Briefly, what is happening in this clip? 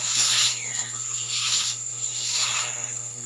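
Footsteps pushing through dense grass and weeds.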